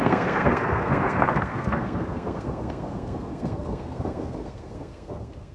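A long crackling rumble that fades away gradually.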